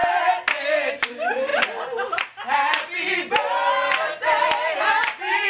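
A group of people singing together, with hands clapping in time at roughly two claps a second.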